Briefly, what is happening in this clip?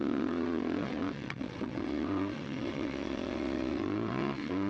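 2023 Honda CRF250R's single-cylinder four-stroke engine pulling the bike along under throttle, its revs rising and falling several times as the rider rolls on and off.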